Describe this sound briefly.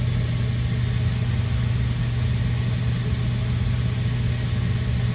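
Steady low mechanical hum of a running kitchen appliance motor.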